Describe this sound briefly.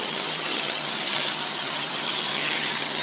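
Steady roar of glassworks gas burners and furnaces, an even rushing noise with faint steady hums under it.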